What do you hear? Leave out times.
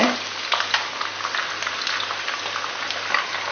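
Sliced pork stir-frying in a hot nonstick wok with the sauce just added: a steady sizzle, with a spatula scraping and tapping in the pan.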